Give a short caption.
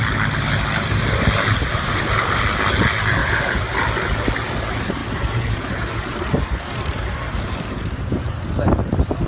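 Piston-engined propeller warbirds flying past in formation.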